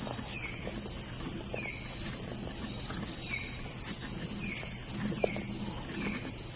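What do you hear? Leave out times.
Night insect chorus of crickets. A steady, high, pulsing trill runs throughout.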